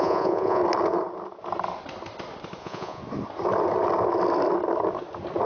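Footsteps of a paintball player running through dry leaf litter in a forest, coming in three spurts of quick, rough, scuffing strides.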